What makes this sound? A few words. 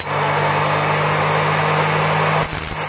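bench grinder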